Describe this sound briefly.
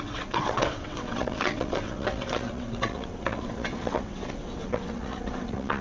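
Cardboard packaging being handled and closed up: scattered taps, scrapes and knocks of cardboard.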